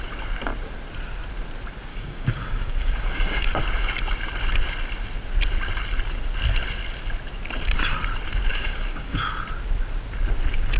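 Large flathead catfish thrashing and splashing at the surface right beside a plastic kayak as it is pulled in by hand on the line, with scattered knocks and a low wind rumble on the microphone.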